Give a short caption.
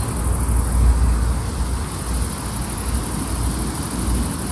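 Crickets chirring in a steady, high-pitched trill.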